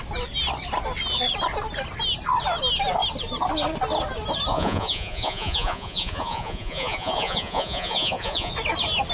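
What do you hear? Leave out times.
Village chickens clucking as they peck feed from a plastic tray, with quick pecking taps throughout.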